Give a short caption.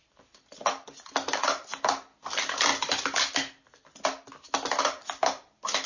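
Plastic sport-stacking cups being rapidly stacked up and down on a stacking mat: a quick clatter of light plastic cups knocking together and onto the mat, in about four bursts with short breaks between them.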